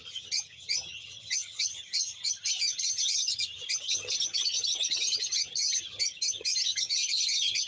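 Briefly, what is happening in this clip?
A flock of peach-faced lovebirds chattering: dense, rapid, high-pitched chirps overlapping without pause, swelling and easing in waves.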